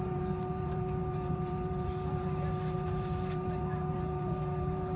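Steady cabin noise of an Airbus A321 taxiing: a low rumble with a constant hum of several fixed tones from the engines at idle and the aircraft's systems.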